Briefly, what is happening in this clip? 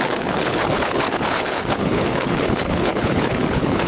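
1975 Mercury 1500 outboard, a 150 hp inline-six two-stroke, running steadily at high speed, heard from aboard the boat with heavy wind noise on the microphone.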